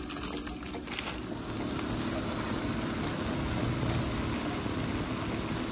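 Food frying in a pan: a few irregular crackles at first, settling about a second in into a steady sizzle.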